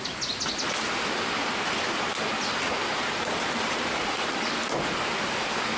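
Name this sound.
knocks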